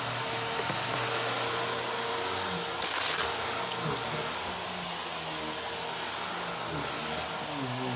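Upright vacuum cleaner running steadily with a motor whine as it is pushed over a low-pile rug. It gives a brief louder burst a little over two and a half seconds in.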